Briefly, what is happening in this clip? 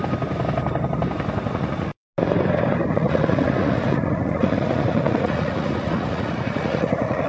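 Boeing CH-47 Chinook tandem-rotor helicopter running close by as it lifts off: a fast, even rotor chop over a steady turbine whine.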